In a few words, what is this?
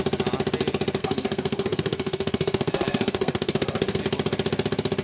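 motorcycle engine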